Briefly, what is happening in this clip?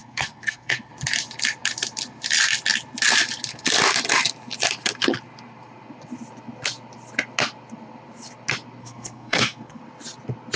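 Hockey trading cards being handled and dealt onto piles on a table: an uneven run of short clicks, slaps and rustles as the cards are flicked and laid down.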